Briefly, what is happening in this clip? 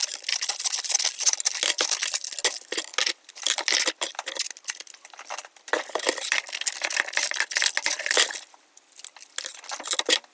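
Paper, tape and plastic crinkling and rustling as a homemade taped stick and its attachments are handled, with small clicks and clinks of hard parts. The sound comes in irregular spells with short pauses between.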